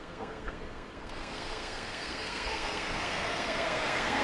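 A motor whine building steadily louder, its pitch sagging and then climbing again, from the recovery of a Jeep stuck on a log.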